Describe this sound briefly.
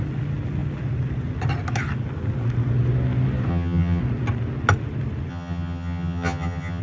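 Metal spatula scraping and knocking against a frying pan while vegetables and meat are stir-fried.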